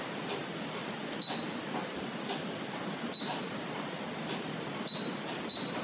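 Four short, faint, high beeps from a Brother ScanNCut's touchscreen as its size buttons are tapped with a stylus: two spaced about two seconds apart, then two close together near the end, in near silence.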